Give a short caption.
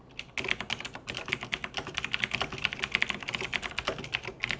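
Typing on a computer keyboard: a few single keystrokes.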